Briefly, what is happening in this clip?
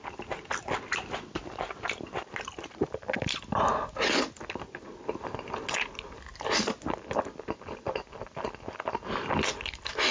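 Close-miked chewing of a mouthful of steak: a steady run of wet mouth noises with many sharp, irregular clicks.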